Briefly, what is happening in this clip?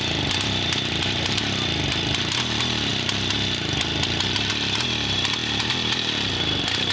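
Motobécane 50V moped's 50 cc two-stroke single-cylinder engine running steadily, its exhaust a gutted stock pipe ending in a Coca-Cola can.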